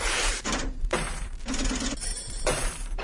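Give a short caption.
Bright metallic jingling and chiming in repeated shakes, with a few short ringing tones, over a steady low hum.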